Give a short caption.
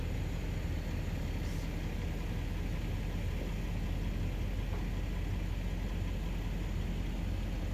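Old log truck's diesel engine running steadily while its loader crane works, lifting a log bunk.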